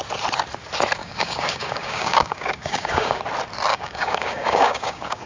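Footsteps and rustling from cardboard sheets being handled and laid on the ground, with one sharp knock about two and a half seconds in.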